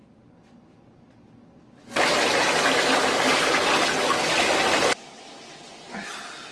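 Bathtub faucet running full, water gushing from the spout into the tub as a loud steady rush for about three seconds, then cutting off suddenly. A much fainter steady hiss follows.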